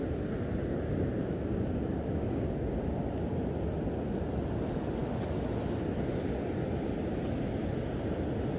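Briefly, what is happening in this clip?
Steady wind noise on the microphone over the wash of surf on a sand beach.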